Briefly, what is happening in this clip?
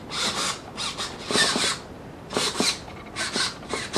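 High-torque hobby servo motors inside a robotized doll whirring in many short, irregular bursts as they swing its arms and legs.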